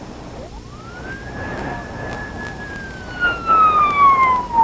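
Police car siren wailing. It winds up quickly about half a second in, holds its high pitch, then slowly falls while growing louder toward the end.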